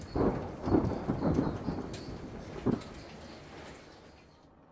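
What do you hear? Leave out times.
Heavy rain pouring down in a thunderstorm.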